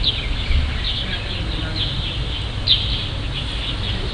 津沙聚落, Nangan Township - Old village
Small village, Birdsong
福建省 (Fujian), Mainland - Taiwan Border